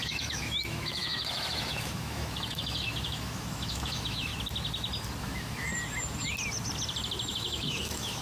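Small songbirds singing: short, rapid, high-pitched trills repeated every second or two, with scattered chirps, over a steady low rumble.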